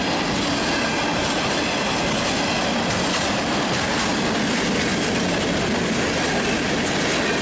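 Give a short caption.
Freight train's tank cars and covered hopper cars rolling past steadily, wheels clattering over the rails.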